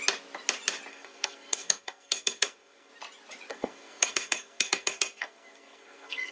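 Carved wooden wheel turning on its wooden stand, giving sharp wooden clicks and knocks in two irregular bursts, over a faint steady hum.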